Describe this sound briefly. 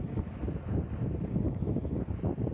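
Wind buffeting the microphone, with tyre and road rumble, from a rider moving along a paved road. It is a loud, unsteady rumble that flickers rapidly, with no clear motor tone.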